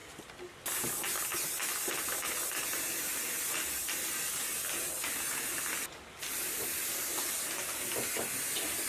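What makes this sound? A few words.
spray paint can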